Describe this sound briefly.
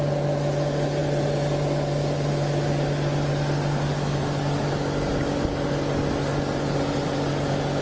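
The straight-six engine of a 1941 Chevrolet 1½-ton dump truck running steadily as the truck drives along the road, heard from inside the cab.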